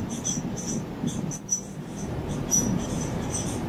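Whiteboard marker squeaking across the board as words are written: a run of short, high squeaky strokes with brief gaps between them.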